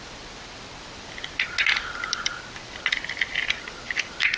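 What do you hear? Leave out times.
Small Torx T9 screwdriver working the tiny end-plate screws into the plastic case of a Baofeng UV-5R handheld radio.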